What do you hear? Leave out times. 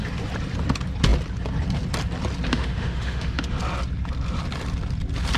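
Steady low rumble, with scattered light knocks and scrapes as the camera brushes against sticks and plastic.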